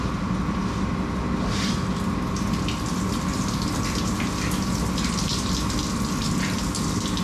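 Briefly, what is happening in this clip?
Honda four-stroke outboard motor idling steadily while being flushed through a flushing muff, with water from the garden hose hissing and splashing.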